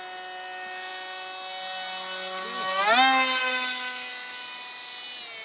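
Whine of a foam RC jet's 2400kv brushless electric motor and 4.75-inch pusher propeller in flight. About three seconds in the pitch climbs sharply and it gets loudest, then it eases off, and it drops in pitch near the end.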